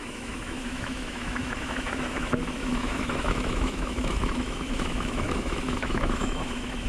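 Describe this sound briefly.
Mountain bike rolling fast downhill on a dirt fire road: steady rush of wind on the microphone and tyres running over dirt and gravel, with a low steady hum and the odd rattle.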